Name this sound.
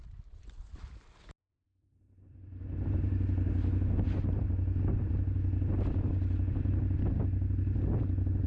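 vehicle engine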